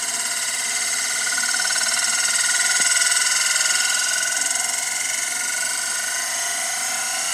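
Euler's disk, a heavy metal disk, spinning and rolling on its mirrored base, making a steady ringing whirr with a rapid flutter.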